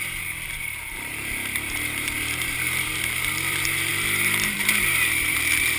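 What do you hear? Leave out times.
Honda TRX90 Sportrax quad's small four-stroke single-cylinder engine, revving up and dropping back again and again as it is ridden around a dirt track.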